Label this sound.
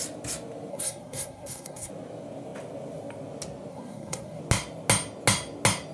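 forging hammer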